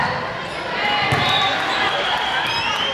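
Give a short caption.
A volleyball being struck several times during a rally in an echoing gymnasium, with sharp hits.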